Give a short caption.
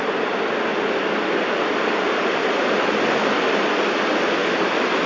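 Steady rushing ambient noise, like distant traffic or wind.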